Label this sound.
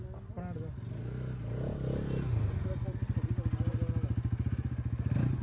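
motorcycle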